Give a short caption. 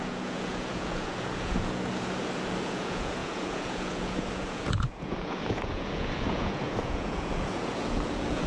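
Sea waves washing in, with wind buffeting the microphone, a steady rushing noise.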